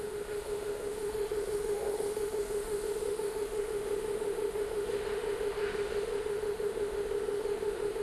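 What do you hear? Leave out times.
Automatic band-saw blade sharpening machine running.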